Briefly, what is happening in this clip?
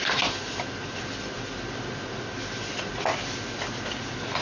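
Paper and thin card rustling, with short crinkles and light taps, as the paper documentation folder from a phone box is opened and its leaflets handled. The crinkles come in a few separate bursts.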